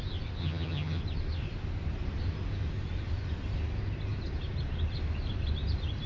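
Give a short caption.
Many birds chirping and singing in short high calls over a steady low rumble, which is the loudest part of the sound.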